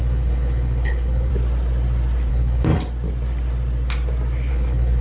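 Steady low room hum, with one sharp knock about three seconds in as a stainless steel tumbler is set down on a desk, and a faint tick or two after it.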